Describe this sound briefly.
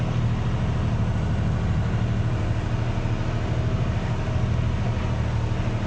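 Truck engine running steadily, heard from inside the cab while driving.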